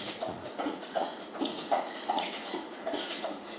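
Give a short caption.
Quick, rhythmic footfalls of running shoes on an exercise mat as a person does a shuffle cardio step.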